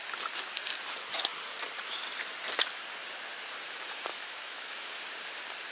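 Steady hiss of rain and running water, with a few short rustles and sharp clicks as a small black bass is handled and unhooked by hand. The loudest clicks come about one and a half and just under three seconds in.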